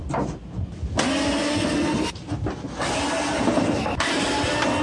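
Cordless electric screwdriver (Bosch Go) running in three bursts of about a second each, each with a steady motor whine, driving screws out of a plastic CRT monitor's back casing.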